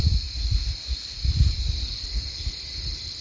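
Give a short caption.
Steady high-pitched insect chorus.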